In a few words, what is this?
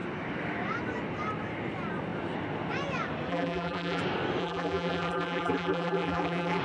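jet engine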